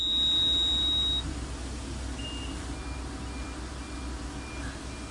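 Ignition key of a Grove mobile crane switched on with a click, followed by the cab control system's power-up beeps: one long high beep lasting about a second, then a string of short, lower beeps about every half second, over a steady low hum.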